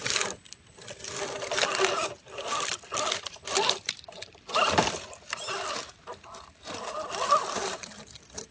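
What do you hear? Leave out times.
Small electric motor and geartrain of an RC4WD Trailfinder 2 scale rock crawler whining in short, irregular throttle bursts, with knocks and scrapes as its tyres climb over rocks.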